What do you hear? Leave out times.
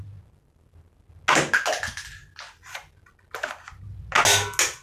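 Cardboard rubber-band toy pistol firing shot after shot.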